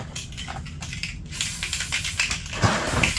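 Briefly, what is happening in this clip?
Aerosol spray can hissing in short bursts as paint is dusted over plastic light surrounds, with a few sharp knocks from the parts being handled.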